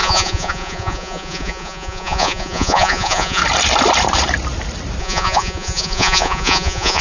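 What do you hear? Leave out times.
Shallow water trickling and sloshing.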